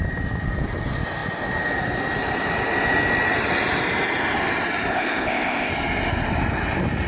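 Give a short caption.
Wren 80i gas turbine of a radio-controlled jet boat running at part throttle: a high turbine whine over a loud, steady rush of exhaust.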